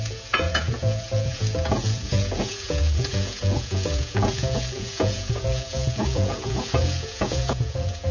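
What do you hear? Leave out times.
Chopped vegetables sizzling in hot oil in a nonstick frying pan, stirred with a wooden spatula that knocks against the pan now and then.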